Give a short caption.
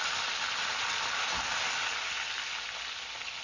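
Soaked chana dal dropped into very hot mustard oil in a kadhai, deep-frying with a loud sizzle.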